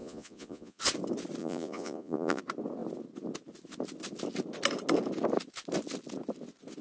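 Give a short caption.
Loose gravel being spread by hand, the stones crunching and rattling in spells.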